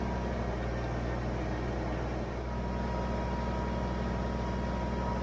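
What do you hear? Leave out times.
Kubota BX23S compact tractor's three-cylinder diesel engine running steadily under load as its backhoe digs out a tree stump.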